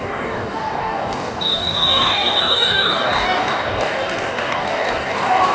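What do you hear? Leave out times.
Spectators shouting and cheering at a youth football game.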